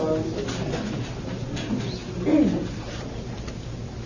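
Hushed room with a standing crowd: a voice trails off at the start, then faint clicks and rustles over a low hum, with one short falling sound about two and a half seconds in.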